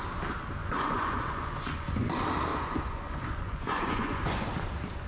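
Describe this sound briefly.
Tennis rally on an indoor court.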